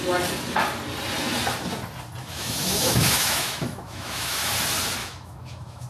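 Cardboard delivery boxes scraping across the floor as they are dragged inside, in three long swishes, with a knock about three seconds in.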